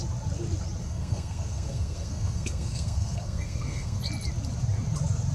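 Outdoor background with a steady high-pitched drone and a low rumble, a few faint clicks, and two short arched chirps a little past the middle.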